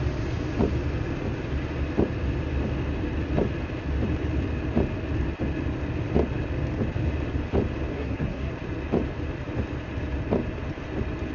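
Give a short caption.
Car cabin noise while driving on a wet road: a steady low rumble of tyres and engine.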